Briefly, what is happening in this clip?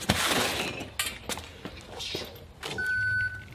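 Red hand truck rolling and clattering over pavement, with knocks and rattles.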